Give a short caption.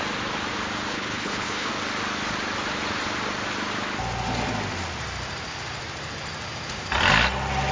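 Heavy machinery diesel engines, a crawler bulldozer among them, running under load in a series of cut-together shots; the engine note changes abruptly at each cut.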